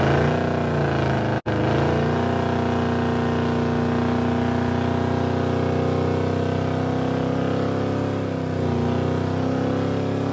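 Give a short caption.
A car engine held at high revs through a long tyre-smoking burnout.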